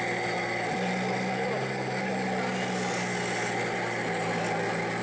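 Steady engine sound of 1:16-scale RC tanks running, with a low hum that dips briefly about half a second in.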